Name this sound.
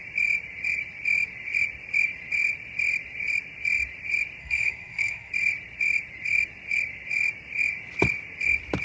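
cricket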